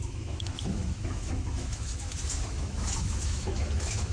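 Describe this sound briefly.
Electric passenger lift (1 m/s, 320 kg capacity) running, with a steady low rumble from the moving car and scattered clicks and rattles.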